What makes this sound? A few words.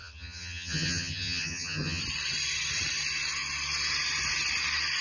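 ATV engine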